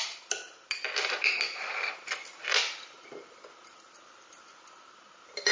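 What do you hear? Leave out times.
Stainless steel mesh tea infuser being handled: a string of light metallic clinks and taps as loose tea goes in and the infuser and its lid are handled.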